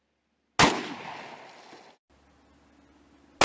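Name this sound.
pistol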